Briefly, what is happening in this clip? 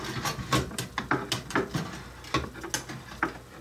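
A metal utensil clicking and scraping against a small baking pan inside a toy Easy Bake oven while working the pan out of the oven slot: a string of light, irregular taps and clicks.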